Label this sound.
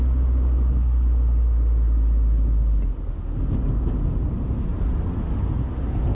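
car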